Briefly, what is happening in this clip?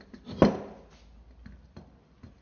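Irregular metallic clinks and knocks of scooter engine parts and tools being handled and set down on a workbench.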